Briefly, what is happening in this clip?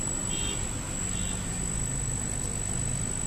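Steady low rumbling background noise with a thin, steady high whine.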